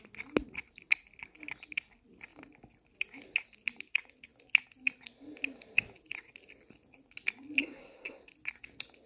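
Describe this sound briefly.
A cat licking purée from a squeeze tube of lickable cat treat.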